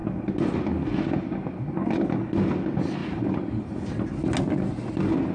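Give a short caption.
Many fireworks going off at once: a steady din of overlapping distant bangs.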